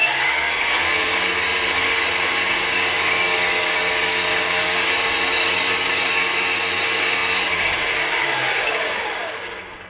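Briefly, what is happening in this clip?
Keda 56-63 brushless outrunner motor and its exposed gearbox running a propeller in air, with a steady whine, loaded by a cloth held against the spinning motor bell.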